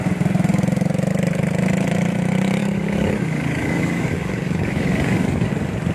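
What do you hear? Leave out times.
Street traffic: motorcycle and other vehicle engines running close by, a steady low engine hum with vehicles passing.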